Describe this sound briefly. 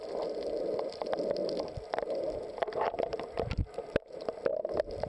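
Muffled underwater sound picked up by a camera held below the surface.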